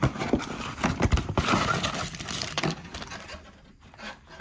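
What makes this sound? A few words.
plastic wrap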